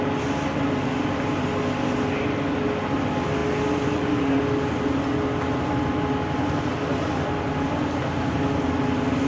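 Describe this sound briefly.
Fire engine's pump engine running with a steady, even drone, over the hiss of a fire hose spraying water.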